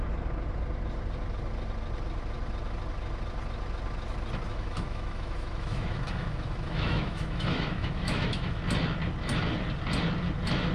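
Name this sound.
trailer landing gear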